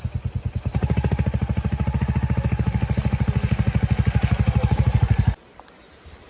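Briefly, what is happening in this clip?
Royal Enfield Hunter 350's single-cylinder engine running at low revs with an even, rapid beat of exhaust pulses.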